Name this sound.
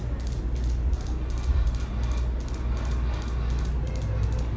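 clicking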